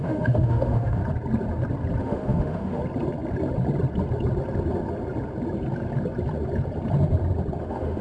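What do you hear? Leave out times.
Muffled underwater rumbling and bubbling picked up by a submerged camera, steady and without pitch.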